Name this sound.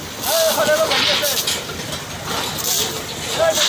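voices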